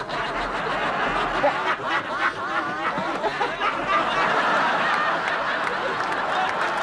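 A man laughing heartily in long cackles that rise and fall, with audience laughter filling in behind him from about halfway.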